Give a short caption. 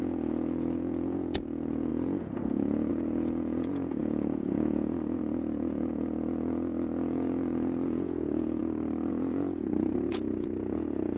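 GIO X35s dirt bike engine running while riding single track, its pitch rising and falling with the throttle. Sharp clicks and knocks sound now and then over it.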